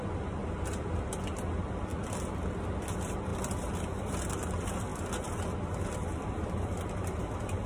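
Steady low rumble inside a car. Over it, a plastic snack bag crinkles as it is handled, mostly in the first half.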